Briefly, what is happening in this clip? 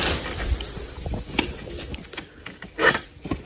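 Long-pole harvesting sickle worked up in an oil palm.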